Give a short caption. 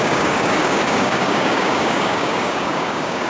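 Ocean surf breaking on a sandy beach.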